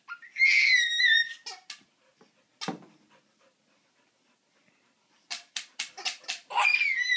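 A dog giving two high-pitched whines that fall in pitch, each under a second long, one about half a second in and one near the end. Sharp clicks and knocks come in between, a quick run of them just before the second whine.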